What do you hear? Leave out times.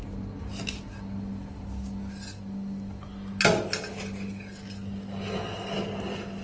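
A metal spatula scraping frozen chocolate ice cream off a stainless steel cold plate and rolling it up. The spatula clicks sharply against the plate a few times, with a steady low hum underneath.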